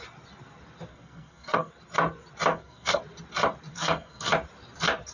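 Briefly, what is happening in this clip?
Kitchen knife chopping a red onion on a wooden chopping board.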